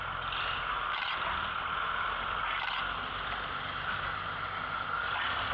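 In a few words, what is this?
tractor engine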